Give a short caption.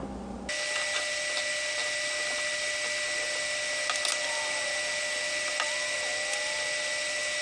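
A steady high whine and hiss, with scattered sharp clicks, knocks and a few short squeaks of glue-up handling: a glue bottle and wood biscuits being worked into oak boards.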